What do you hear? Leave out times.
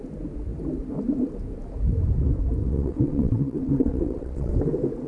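Muffled low rumbling and sloshing of water, heard from a camera held just below the surface while snorkeling, swelling and fading unevenly.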